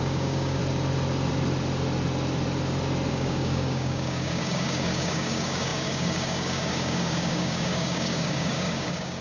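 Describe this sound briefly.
Garden tractor engine running steadily while tilling soil with a rototiller attachment.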